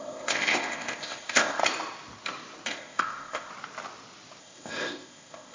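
Metal door spring being pawed and bitten by a puppy: it twangs with a ringing boing at the start, then gives a run of irregular metallic clicks and rattles, with one more short twang about four and a half seconds in.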